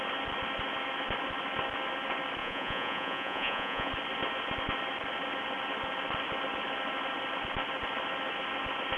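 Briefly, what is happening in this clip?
Steady electrical hum made of several level tones, with scattered sharp clicks at irregular times.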